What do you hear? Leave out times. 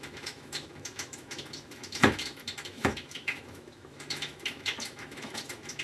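Kitchen prep at a sink: scattered light clicks and taps of hands and utensils on vegetables.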